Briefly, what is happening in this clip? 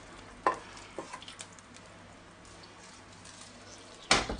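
Kitchen utensils clinking and scraping as fried chicken strips are scooped out of a nonstick wok into a metal bowl.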